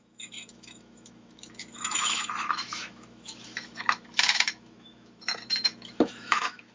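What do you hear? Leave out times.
Hands working a plastic flashlight body by hand: irregular small clicks, taps, clinks and scrapes as a 9-volt battery and its wires are pushed and jiggled into the handle.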